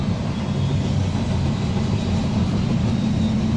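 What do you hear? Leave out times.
Norfolk Southern double-stack intermodal train's well cars rolling past: a steady rumble of wheels on rail.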